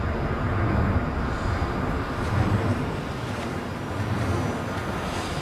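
A steady rushing, wind-like noise with a low rumble underneath, the ambience of a TV drama soundtrack.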